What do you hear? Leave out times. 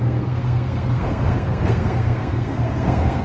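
Shenzhen Metro Line 1 train, built by CNR Changchun, pulling out of an underground station. Its traction motors give a whine that rises in pitch as it accelerates, over the rumble of its wheels on the track and a steady low hum.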